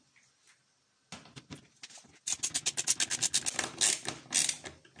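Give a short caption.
Hand screwdriver driving a self-tapping screw through a wooden hanger into a screw-in drywall anchor. Light scraping and knocking comes first.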